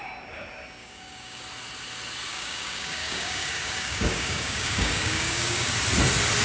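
Sanyo Electric Railway commuter train pulling out of a station: a hiss swells and grows louder from about one and a half seconds in, then from about halfway the wheels thump over rail joints, the thumps coming closer together as it picks up speed.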